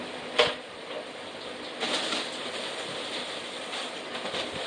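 One sharp knock about half a second in, then soft rustling and shuffling.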